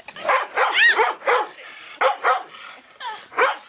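A dog barking repeatedly, a run of short barks about two a second.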